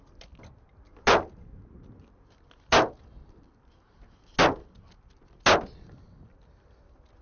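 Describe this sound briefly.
Hammer blows on the body of a Ford Focus, about twenty sharp, separate strikes.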